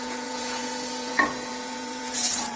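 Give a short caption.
Steady electric hum of a 4 kW MR-T motor-stator recycling machine's hydraulic power unit running, one strong low tone with overtones. It is broken by a few sharp metal clanks and two short bursts of hiss.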